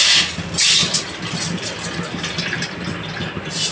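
Water poured from a glass bowl into a stainless steel bowl. It splashes loudly twice in the first second, then runs on as a quieter, steady pour.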